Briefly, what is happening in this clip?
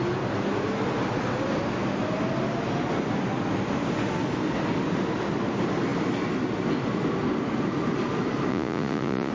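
New York City Subway R62 train humming steadily at the platform.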